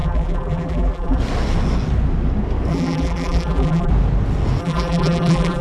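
Wind buffeting the microphone with a steady low rumble, over the wash of waves and water along the hull of a moving sportfishing boat.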